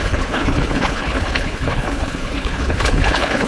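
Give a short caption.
Wind rumbling on the microphone while moving along a trail, with many scattered knocks and rattles.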